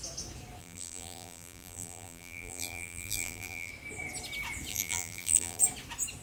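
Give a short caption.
Wild songbirds calling.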